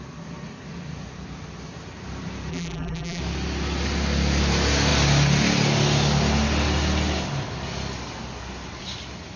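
A motor vehicle passing by, its engine and tyre noise rising to a peak about halfway through and fading over a few seconds.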